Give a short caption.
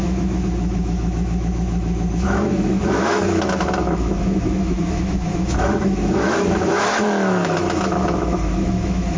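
A 1995 Pontiac Trans Am's LT1 350 V8 with a Flowmaster exhaust, idling steadily.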